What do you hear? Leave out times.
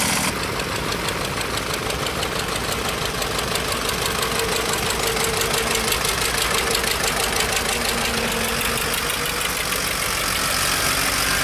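Engines of small diesel tractors and a utility truck driving past one after another, with a knocking diesel note.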